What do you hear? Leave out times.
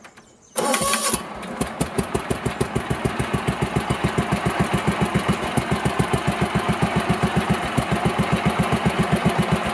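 Old Yazoo 60-inch riding mower's engine being started.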